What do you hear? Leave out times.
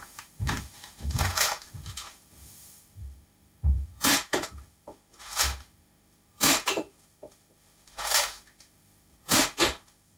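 Nerf Hammershot, a hammer-action spring pistol, firing foam darts.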